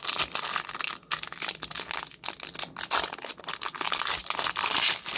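Foil Pokémon booster pack wrapper crinkling and tearing as it is handled and ripped open by hand: a continuous dense crackle with many sharp crackles.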